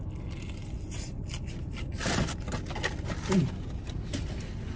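Eating crispy fried chicken in a car: chewing and the handling of a cardboard chicken box, with a louder scrape or knock about two seconds in and a short low falling sound a second later, over a steady low rumble.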